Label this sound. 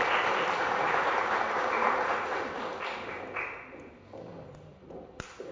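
applause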